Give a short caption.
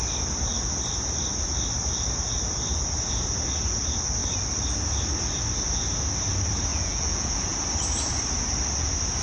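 Steady high-pitched insect trilling over a low background rumble.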